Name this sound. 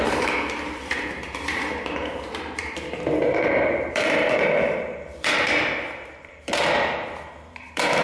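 plastic toys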